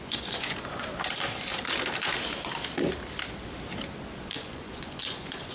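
Sheets of crinkled origami paper rustling and crackling as they are handled, in a run of irregular short, crisp crackles that die away near the end.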